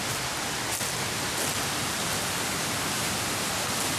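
Steady rush of a brook's running water, with two brief sharp sounds about one and one and a half seconds in.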